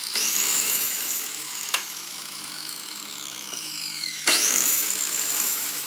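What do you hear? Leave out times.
Miter saw cutting through a thick wooden beam.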